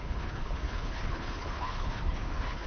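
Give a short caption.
Wind buffeting the microphone over the steady wash of waves breaking on the shore.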